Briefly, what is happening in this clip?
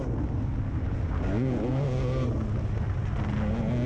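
Motocross bike engine at race pace, heard from on board, its pitch climbing and dropping again and again as the rider accelerates, shifts gear and backs off.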